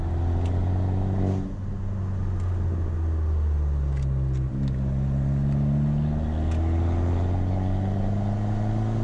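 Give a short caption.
Alfa MiTo 1.4 T-Jet 120 CV turbo four-cylinder with a straight-through exhaust, heard from inside the cabin while driving. The engine note climbs in pitch and drops back again and again as the car accelerates, changes gear and lifts off.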